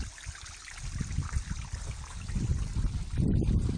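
Soap-solution cooling liquid trickling from a pipe along a greenhouse panel's backbone and running off the plastic film as a continuous splashy trickle, louder near the end.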